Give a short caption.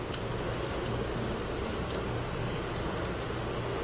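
Steady rumble and hum inside an Amtrak passenger coach rolling along the track at speed, with now and then a faint click.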